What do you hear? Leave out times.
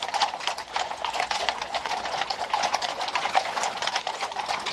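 Hooves of a column of mounted police horses walking on a paved street: a steady clatter of many overlapping clip-clopping hoof strikes.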